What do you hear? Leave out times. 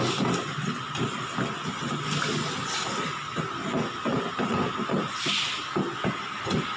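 A metal spoon stirring lumps of palm sugar in water in a stainless steel pot, with many quick clinks and scrapes against the pot and the sugar.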